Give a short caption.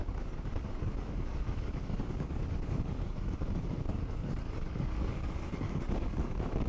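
Motorcycle riding at steady road speed: wind rushing over the helmet-mounted microphone, with the engine running underneath.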